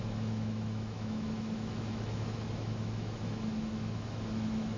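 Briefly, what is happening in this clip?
Cessna light aircraft's piston engine and propeller droning steadily, heard inside the cabin over rushing air on final approach.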